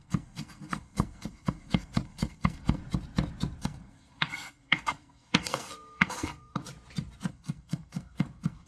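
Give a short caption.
Chef's knife rapidly mincing onions on a cutting board.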